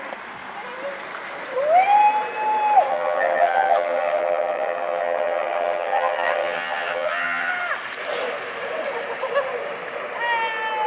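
Playground zip line trolley rolling along its steel cable: a rushing hiss that starts about one and a half seconds in, with whining tones that rise and fall several times as the ride runs and swings.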